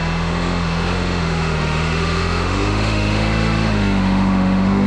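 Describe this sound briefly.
Engines throughout: a quad idles steadily close by while a motorcycle approaches on snow, its engine revving up and down.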